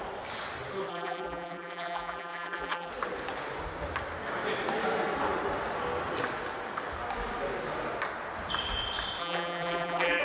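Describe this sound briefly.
Table tennis balls clicking off bats and tables in an irregular patter, from the rally in front and from several other tables in play across the hall.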